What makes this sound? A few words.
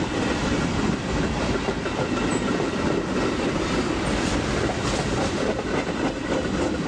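freight train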